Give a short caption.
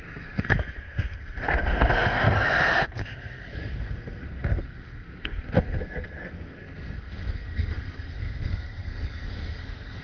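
Wind buffeting a camera microphone held out of a moving taxi's window, over the car's road and engine noise, with scattered knocks from the handheld camera.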